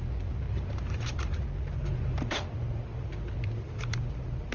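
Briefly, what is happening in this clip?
Construction work on wooden concrete forms: a series of sharp knocks and clicks from boards and tools being handled.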